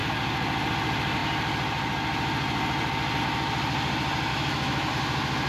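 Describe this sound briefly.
A riverboat's engine running steadily and loudly beneath the deck, with a fast, even beat.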